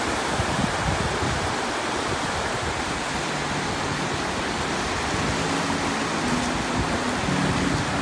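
Ocean surf breaking and washing up a flat, shallow beach: a steady rush of waves and swash.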